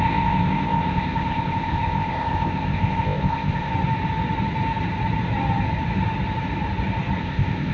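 Steady cabin noise inside an AirAsia jet airliner on approach: a deep rumble of engines and airflow with a thin, steady whine above it.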